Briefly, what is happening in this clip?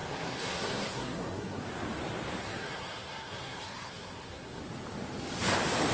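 Outdoor wind noise: a steady rushing with two louder surges.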